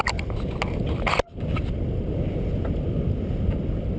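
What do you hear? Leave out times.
Wind buffeting the microphone and water rushing past the hull of a Hallberg-Rassy 352 sailing yacht under sail. The first part comes in irregular gusts with a few sharp clicks.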